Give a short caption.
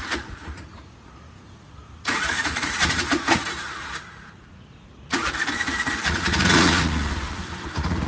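Tuk-tuk (three-wheeled auto-rickshaw) engine starting: two short loud bursts.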